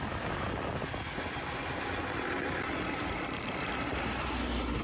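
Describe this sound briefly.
Steady engine and road noise of a vehicle driving along a highway, heard from on board.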